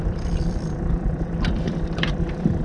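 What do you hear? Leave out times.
A motor hums steadily over a low wind rumble, with scattered light clicks and knocks from the fishing gear being handled.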